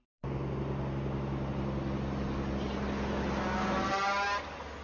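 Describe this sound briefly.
Semi-trucks on a highway.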